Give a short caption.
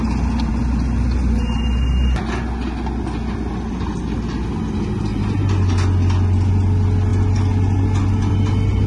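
Diesel engines of heavy earthmoving machinery running with a continuous low drone.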